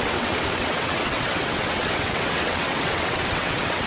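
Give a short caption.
Steady, even wash of sea surf breaking among the concrete tetrapods of a breakwater.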